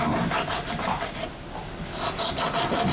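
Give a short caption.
Kitchen knife sawing through a tomato on a cutting board.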